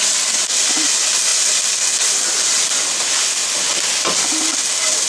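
Chopped onions and ground spices frying in oil in a nonstick pan with a steady sizzle, as a silicone spatula stirs them, with a few light scrapes against the pan.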